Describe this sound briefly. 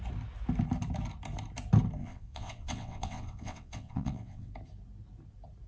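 Metal antenna adapter being twisted and screwed onto a handheld VHF radio's antenna connector.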